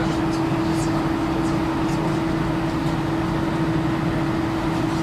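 Steady cabin noise inside an Airbus A320, a constant drone with one held tone from the running aircraft systems and engines.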